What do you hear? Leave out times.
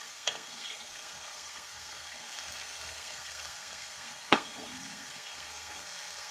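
Chicken pieces in sauce sizzling in a metal wok, a steady frying hiss. Several sharp knocks against the pan break through it.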